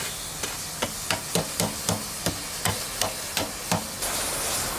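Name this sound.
charcoal grill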